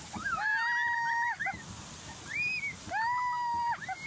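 Children's high-pitched shrieks, two long held screams and a short one between them, as fountain spray splashes down over the boat.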